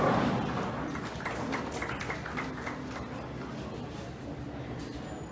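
Bowling ball hitting the pins: a sudden crash at the start, then about two seconds of pins clattering and knocking together as they fall, dying away into the alley's background noise.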